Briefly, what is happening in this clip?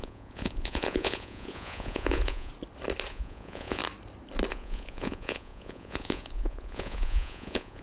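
Close-miked mouth sounds of someone eating a hard-candy lollipop: irregular wet smacks and clicks, with sharp crunches as the candy is bitten with the back teeth.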